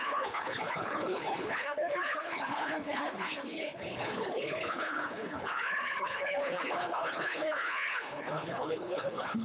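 Several people's voices talking loudly over one another with background chatter, with sharply rising and falling exclamations twice in the second half.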